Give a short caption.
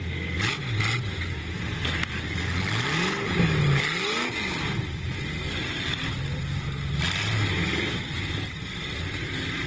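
Demolition derby car's engine revving up and falling off over and over, heard from inside the car, with occasional sharp bangs.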